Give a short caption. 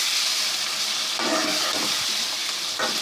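Chicken and onion-spice masala sizzling as it fries in a pan.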